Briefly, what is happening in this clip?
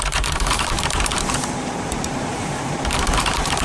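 Computer keyboard typing.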